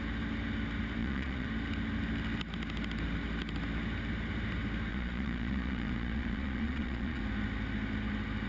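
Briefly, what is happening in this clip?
Cessna 172's piston engine and propeller running steadily in flight, heard inside the cabin as a loud drone with rushing air.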